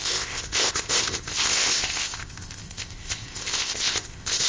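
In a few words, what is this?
foil wrapper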